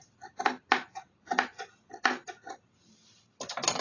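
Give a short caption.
Tailor's scissors snipping through cloth in a quick, irregular run of crisp metal snips.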